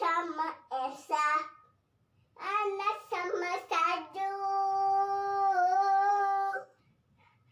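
A young girl singing without words the recogniser could catch: a few short phrases, then one long held note for about two and a half seconds that stops abruptly near the end.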